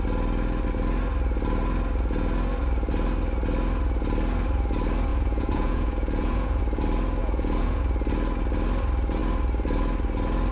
Sound effects > Other mechanisms, engines, machines
Xe Lu Nhỏ - Small Construction Machine
Small construction machine. Record use iPhone 7 Plus smart phone 2025.02.16 08:22